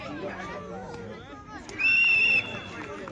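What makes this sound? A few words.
whistle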